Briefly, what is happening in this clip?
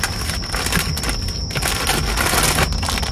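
Plastic food packets crinkling in irregular bursts as they are picked up and handled.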